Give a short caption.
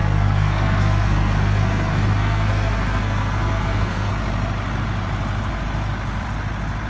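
HMT 5911 tractor's diesel engine running steadily under load while pulling field implements.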